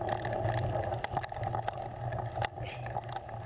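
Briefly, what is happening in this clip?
Steady rushing and rattling noise of a mountain bike riding along a dirt singletrack, picked up by a camera mounted on the bike.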